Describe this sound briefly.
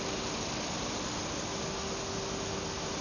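Colines 200 bubble film sheet extrusion line running in production: a steady, loud industrial machine noise with a one-pitch hum that swells and fades.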